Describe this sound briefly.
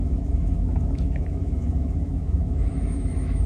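Steady low background hum and rumble, with a few faint ticks from fingers handling a folding pocket knife.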